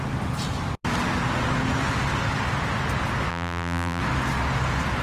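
Steady road traffic noise, a constant low hum of passing cars, which drops out for an instant about half a second in.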